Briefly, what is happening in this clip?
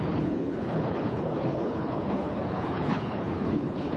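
Freight train's boxcars rolling past on the yard track: a steady rumble of wheels on rail, with a few short sharp clicks from the wheels.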